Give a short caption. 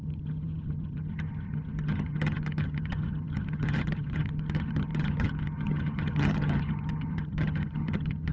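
Bicycle ridden fast over a bumpy woodland dirt trail, heard on board: a steady rumble of tyres and wind buffeting the microphone, with constant rattling and knocks from the rough ground.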